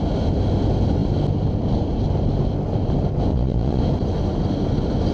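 Steady wind rush buffeting the microphone of a camera riding on a road bike moving at speed.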